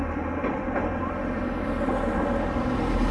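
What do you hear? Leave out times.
Street traffic.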